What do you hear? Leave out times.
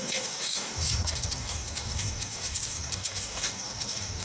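Whittling knife carving Eastern white pine.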